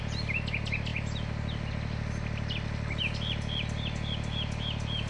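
A small bird calling: scattered short chirps, then from about halfway a quick run of repeated high down-slurred notes, about four a second, over a steady low background rumble.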